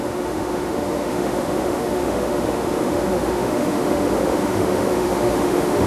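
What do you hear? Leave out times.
A steady hum with a few held tones, slowly growing louder.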